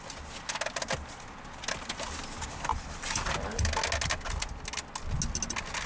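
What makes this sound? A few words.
plastic parts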